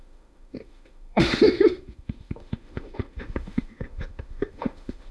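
A crusty seeded bread loaf being picked apart and crumbled by hand, making a run of small irregular crackles several times a second. A short burst of voice comes about a second in.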